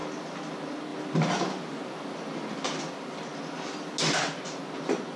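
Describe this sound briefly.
Knocks and clatters of kitchen things being handled and put away, with a plastic hand mixer stowed on a low shelf.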